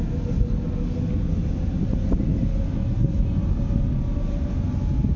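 Moscow metro train running: a steady low rumble with a motor whine that slowly rises in pitch.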